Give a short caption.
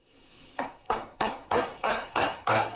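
Wooden mallet driving a carving chisel into a wooden post.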